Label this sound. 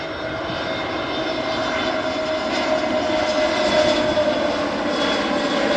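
jet airliner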